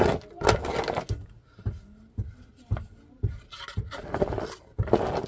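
Edge of a wooden board scraped across dry, stony earth to level a dirt floor, in a series of short strokes with brief pauses between them.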